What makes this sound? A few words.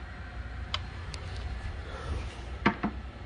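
thickness gauge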